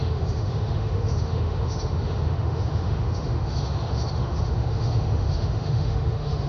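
Small birds chirping, short high notes again and again, over a low steady background rumble. Near the end a loud steady horn of several notes at once starts and becomes the loudest sound.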